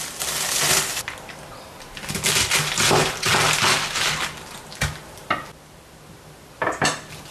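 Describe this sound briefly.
Kitchen knife shredding cabbage on a bamboo cutting board.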